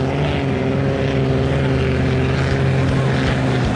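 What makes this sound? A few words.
truck engine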